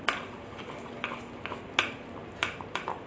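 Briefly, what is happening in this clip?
Metal spoon stirring a thick turmeric-and-honey paste in a plastic bowl: quick, irregular light taps and scrapes of the spoon against the bowl.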